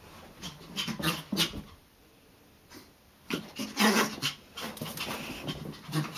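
Small chihuahua panting in quick bursts during excited play, in three spells with short pauses between.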